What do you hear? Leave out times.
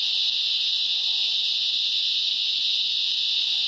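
Resonant cicadas (Tibicen resonans) calling from pine trees: one loud, continuous high-pitched drone that holds steady without a break.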